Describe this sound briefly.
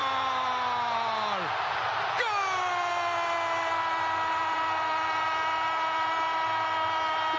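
A male football commentator's drawn-out goal cry, the long held vowel of "¡Gol!".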